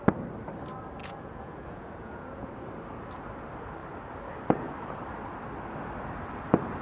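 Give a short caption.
Fireworks display: aerial shells bursting with four sharp bangs.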